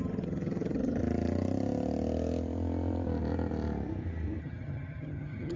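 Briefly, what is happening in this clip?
1967 Pontiac Firebird's engine revved and held at speed.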